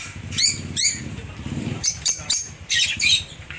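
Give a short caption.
Lovebirds giving short, sharp, high chirps, about seven in quick succession, several of them in pairs.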